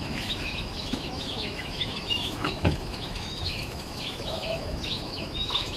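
Small birds chirping in short, repeated calls over a steady high insect drone, with one sharp click about halfway through.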